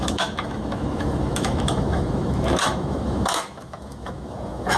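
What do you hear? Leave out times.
Irregular plastic clicks and knocks as the white plastic casing of a Lorenzetti Acqua Ultra electric shower is handled, turned over and snapped together.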